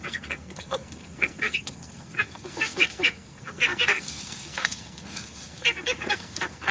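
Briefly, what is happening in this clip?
A flock of white domestic ducks quacking over and over.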